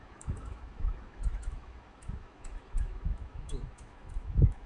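Computer keyboard typing: irregular, scattered key clicks with a few soft low thuds.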